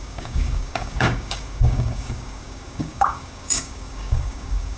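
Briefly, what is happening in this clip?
Painting gear being handled on a desk: a few soft knocks and small clicks of a watercolour brush and its water jar.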